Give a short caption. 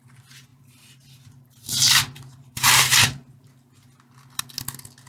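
Cardboard backing of a trading-card blister pack being torn by hand.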